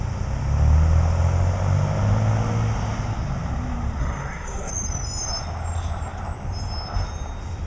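Freightliner garbage truck's diesel engine pulling away, the low rumble swelling as it accelerates about a second in, then settling to a steady run as the truck moves off.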